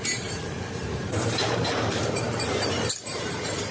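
Cut steel rods clinking and clattering against one another: a sharp metallic knock at the start, a louder run of clatter in the middle and another knock near the end, over a steady workshop hum.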